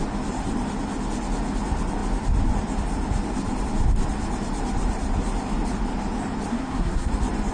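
Orange crayon scribbling back and forth on drawing paper, a steady scratchy rubbing as colour is laid over yellow to shade an orange. There are two soft low bumps, about two and three and a half seconds in.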